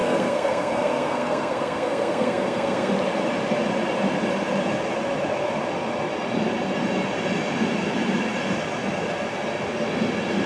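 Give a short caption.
Intercity passenger train's coaches rolling past close by.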